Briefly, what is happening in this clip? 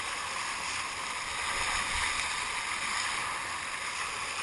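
Water rushing and splashing along a touring kayak's hull as it is paddled hard, the paddle blades churning the surface on each stroke.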